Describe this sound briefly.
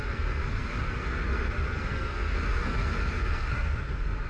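Small radio-controlled model airplane in flight, heard from a camera on its nose: steady wind rush with heavy buffeting and the drone of its motor.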